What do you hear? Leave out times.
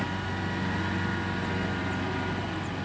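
Kubota DC-70 Plus rice combine harvester running steadily while harvesting: a constant low engine drone with steady whining tones above it.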